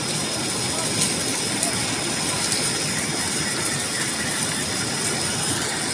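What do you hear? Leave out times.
Steady hiss of a portable butane cartridge stove burning under a pan of boiling water.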